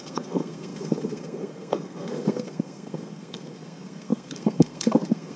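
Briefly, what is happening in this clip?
Scattered clicks and knocks of gear being handled on a plastic fishing kayak.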